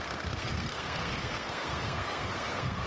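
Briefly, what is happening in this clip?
Wind buffeting the camcorder microphone: a steady hiss with irregular low rumbling gusts, over a faint steady high tone.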